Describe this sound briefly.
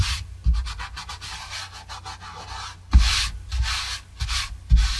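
Fingertips rubbing dried masking fluid off Arches cold-pressed watercolour paper.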